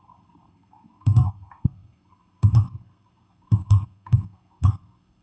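Computer mouse clicking: about eight short, sharp clicks, several in quick pairs, as points of a trend channel are placed on a chart.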